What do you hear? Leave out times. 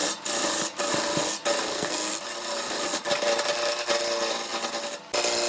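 A turning tool cutting the corners off a square glued-up wood blank spinning on a lathe.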